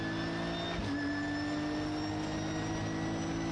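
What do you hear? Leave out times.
Nissan GT-R GT3's twin-turbo V6 under hard acceleration, heard from inside the cockpit: a steady engine note climbing slowly in pitch, broken by a few brief dips and sharp clicks at gear changes.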